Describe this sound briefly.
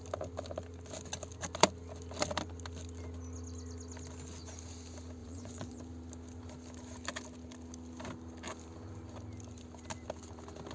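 Plastic steering-column trim being handled and pushed into place: scattered light clicks and knocks.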